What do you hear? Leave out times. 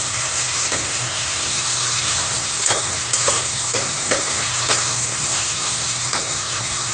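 Chicken pieces with onions and peppers sizzling steadily in a wok while being stirred, the utensil scraping and tapping against the pan now and then.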